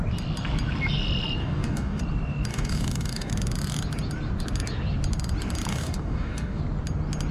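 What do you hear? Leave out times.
Outdoor ambience: scattered short, high chirps and clicks from small wild creatures over a steady low rumble.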